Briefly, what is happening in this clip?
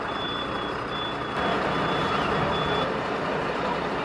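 Turntable ladder fire engine reversing: its reversing alarm sounds a steady series of high-pitched beeps over the running diesel engine.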